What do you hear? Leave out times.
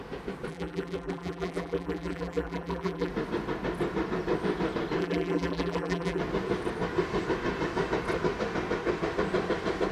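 Steam locomotive hauling a passenger train, working hard with a steady rapid beat of exhaust chuffs.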